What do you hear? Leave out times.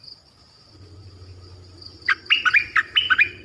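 Stripe-throated bulbul singing.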